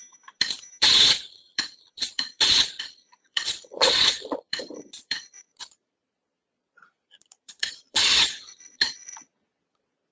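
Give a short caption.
Handheld Kodiklip fastening tool snapping clips onto the crossings of a fiber-reinforced polymer rebar grid.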